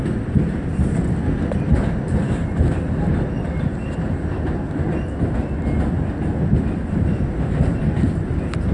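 Inside a New York City subway car running on elevated track: the steady low rumble of the moving train, with an occasional faint click from the wheels.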